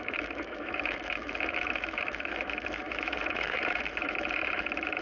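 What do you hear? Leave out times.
Bicycle riding fast downhill on a gravel road, heard from a camera mounted on the bike: a steady rush of tyres on loose gravel and wind, with constant small clicks and rattles from the stones and the bike.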